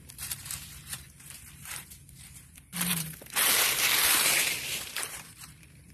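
Dry fallen leaves rustling and crackling as a hand scratches through the leaf litter for fallen coffee cherries: light scattered crackles at first, then a loud rustle lasting about two seconds, a little after halfway.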